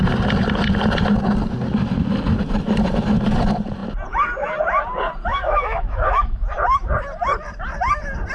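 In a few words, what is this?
sled dogs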